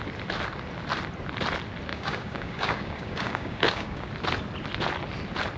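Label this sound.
footsteps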